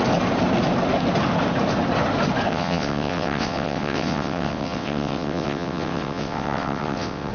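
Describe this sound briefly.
Fowler steam road locomotive under way, a steady mechanical clatter with many irregular knocks, fading steadily as it draws away.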